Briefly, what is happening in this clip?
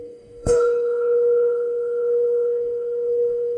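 Metal singing bowl ringing one low tone with a slow, regular wobble.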